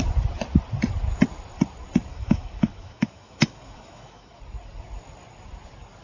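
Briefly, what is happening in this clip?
A tent peg being hammered into the ground.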